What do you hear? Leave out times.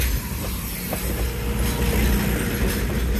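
Railway passenger cars rolling past at close range: a steady low rumble of steel wheels on rail, broken by irregular clicks and knocks from the trucks and rail joints.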